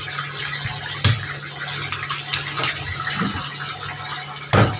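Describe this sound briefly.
Kitchen tap running steadily into a sink and a basin of water as pieces of fish are rinsed under the stream.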